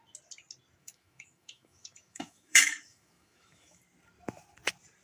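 A metal spoon clinking and tapping against a steel bowl: scattered light clicks, a louder short clatter about two and a half seconds in, and two sharp knocks near the end.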